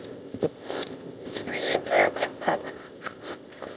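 Scissors cutting around a circle traced on a sheet of paper: faint, irregular crisp snips with some paper rustle.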